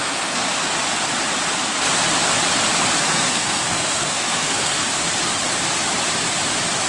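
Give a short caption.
A rocky mountain stream rushing over boulders through rapids and small cascades, a steady, loud rush of water.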